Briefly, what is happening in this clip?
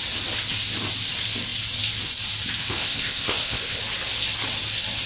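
Hot grapeseed oil sizzling in a frying pan.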